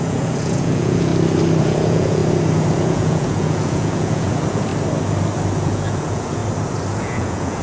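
Steady outdoor background noise with a low, even hum and no distinct events.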